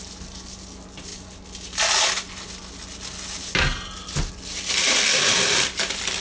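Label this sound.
plastic wrap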